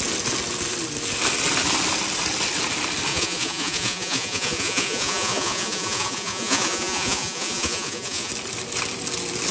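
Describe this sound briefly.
Bagless upright vacuum cleaner running on carpet, its motor a steady tone under a dense rattling clatter of small hard flakes being sucked up through the nozzle into the bin.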